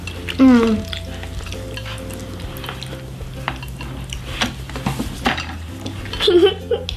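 Chewing and crunching of crispy tater tots: a string of small crackly clicks, with a short hum of a voice about half a second in.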